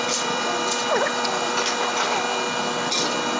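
Hardwood frame pieces clicking and knocking lightly against each other as a glued joint is fitted together, with one sharper knock about two and a half seconds in, over a steady hum.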